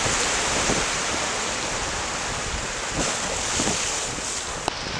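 Sea surf breaking and washing over rocks in a steady rush, with wind buffeting the microphone; a single sharp click near the end.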